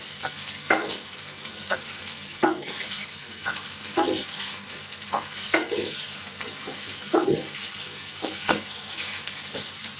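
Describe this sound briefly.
A wooden spatula stirring and scraping macaroni as it fries in a sizzling frying pan.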